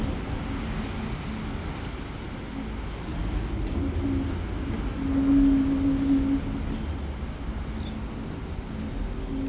Troon, Camborne, Cornwall, UK - The Wind and the Gate
Windy dry day. A recording of the wind in hedgerows and passing through a gate. DPA4060 microphones, Sound Devices Mixpre-D and Tascam DR100.